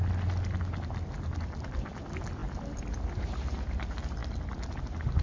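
Catfish curry simmering in a stainless frying pan on the burner, its thick gravy bubbling with many small pops and crackles. A low hum fades out over the first couple of seconds.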